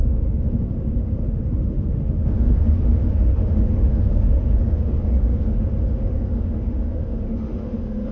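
Film sound-design ambience: a deep, steady rumble with a low hum held under it, like distant heavy industrial machinery.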